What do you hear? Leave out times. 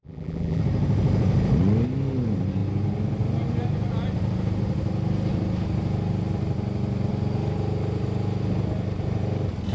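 A Suzuki Moto 450 supermono racing motorcycle's single-cylinder engine running loud. It is revved up and back down a few times.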